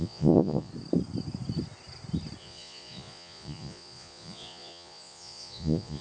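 A meadow insect's steady, high-pitched trill runs unbroken, with irregular low rustling and buffeting that is heavy in the first two seconds, dies away, and comes back near the end.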